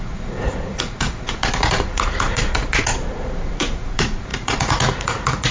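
Computer keyboard typing: two quick runs of key clicks, a new password typed and then typed again.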